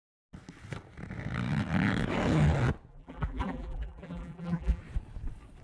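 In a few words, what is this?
zipper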